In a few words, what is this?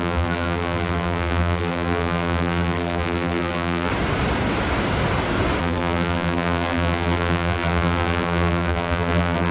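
waterfall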